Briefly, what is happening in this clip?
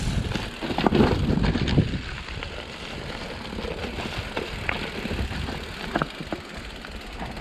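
Mountain bike rolling down a leaf-covered forest trail: tyres crunching over dry leaves, dirt and stones, with the bike knocking and rattling over bumps and a steady low rumble.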